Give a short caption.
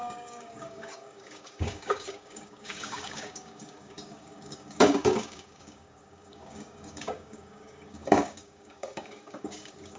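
Running water at a kitchen sink while dishes are washed by hand.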